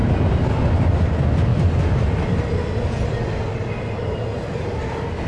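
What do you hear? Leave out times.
Freight train of double-stack intermodal container well cars rolling past: a steady loud rumble of steel wheels on the rails with rhythmic clicking from the wheels and a faint steady whine.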